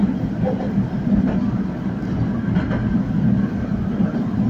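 Tram in motion heard from inside the passenger cabin: the steady rumble of its running gear on the rails, with a couple of faint clicks about one and a half and two and a half seconds in.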